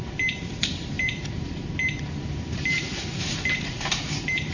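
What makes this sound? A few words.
cardiac monitor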